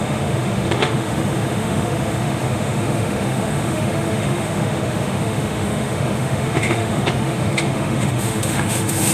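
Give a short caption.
Chunks of meat sizzling and bubbling in their own liquid in a stainless steel pan, over a steady low hum.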